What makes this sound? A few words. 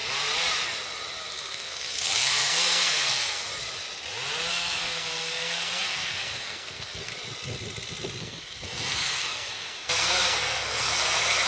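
chainsaw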